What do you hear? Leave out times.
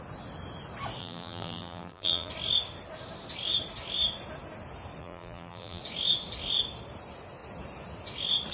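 Forest insects shrilling in a steady, high, even chorus.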